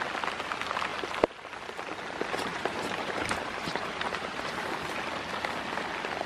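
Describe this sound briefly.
Steady rain on a shelter.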